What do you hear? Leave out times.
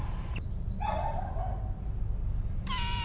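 Neighbour's dog barking.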